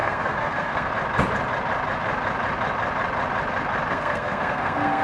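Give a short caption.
A big truck's diesel engine idling steadily.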